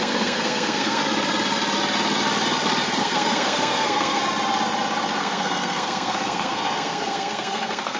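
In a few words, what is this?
power tiller engine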